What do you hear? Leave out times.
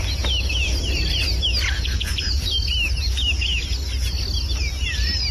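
African bush ambience: many birds chirping with quick falling calls over a steady, pulsing insect buzz, with a steady low hum underneath.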